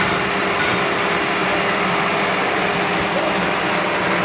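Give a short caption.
Gear hobbing machine running steadily as its hob cuts teeth into a cast iron worm wheel blank: a continuous machine hum with a faint high whine that comes and goes.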